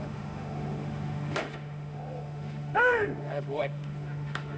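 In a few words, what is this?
catcher's mitt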